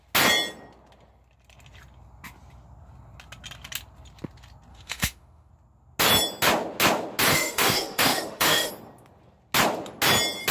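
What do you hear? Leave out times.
Glock 19 9mm pistol fired in fast strings, with hits on a steel gong ringing out with a metallic clang. One shot.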